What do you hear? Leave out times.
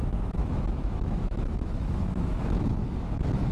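Motorcycle ridden at highway speed, heard from the rider's position: steady wind rush over the microphone with the low drone of the engine and tyres underneath.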